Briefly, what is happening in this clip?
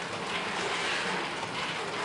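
Snack-food packing machine running with puffed snacks passing through it.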